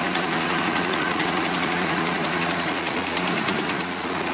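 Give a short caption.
Leopard 1 armoured recovery vehicle's V10 multi-fuel diesel running steadily as the tank manoeuvres.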